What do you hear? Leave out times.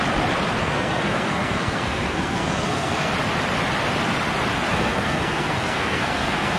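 Fast mountain stream rushing over rocks close by: loud, steady white water with no let-up.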